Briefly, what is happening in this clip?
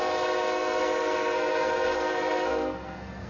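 Diesel freight locomotive's multi-note air horn sounding a chord.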